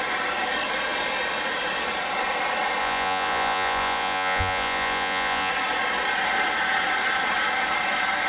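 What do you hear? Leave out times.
Handheld hairdryer blowing steadily, a loud hiss with a steady motor whine.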